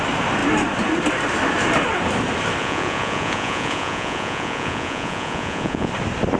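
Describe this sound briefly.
Tatra T3 tram heard from inside the car: steady running noise with a low wavering hum.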